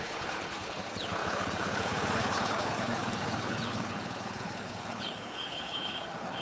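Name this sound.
road traffic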